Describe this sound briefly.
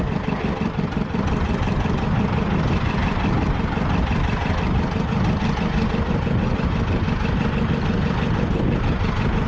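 Fishing boat's engine idling steadily, with a fast, even pulse.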